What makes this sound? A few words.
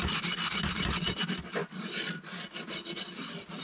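scraping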